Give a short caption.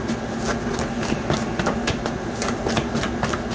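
A deck of oracle cards being shuffled by hand: a continuous run of quick, irregular card clicks and snaps.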